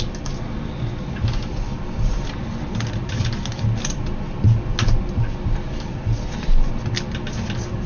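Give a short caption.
Hands opening a hockey trading-card box and pack.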